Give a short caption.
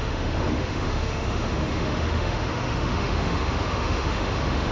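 Semi-truck's diesel engine running with a steady low rumble as the tractor-trailer moves slowly.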